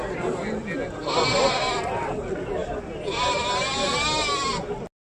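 Sardi rams bleating: two calls, the second longer and quavering, over the murmur of a crowd.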